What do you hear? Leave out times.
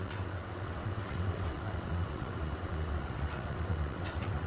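Steady low rumble of machinery or wind, with a few short metallic knocks as a sheet-metal electrical panel enclosure is tipped and shuffled across the roof.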